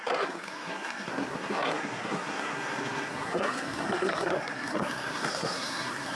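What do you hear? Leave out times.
Takeuchi TB285 mini excavator's 70-horsepower diesel engine running steadily under digging load. Its steel bucket gives several scattered knocks and scrapes as it bites into and scoops dirt and rocks.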